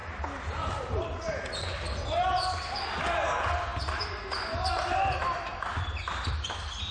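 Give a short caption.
Indoor volleyball being played: the ball is served and struck again and again in a rally, each hit a sharp smack, with players calling out, all echoing in a large sports hall.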